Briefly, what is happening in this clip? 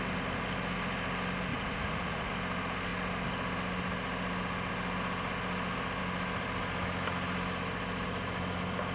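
ACE 550 NG tractor's diesel engine running steadily while it powers a backhoe attachment digging soil.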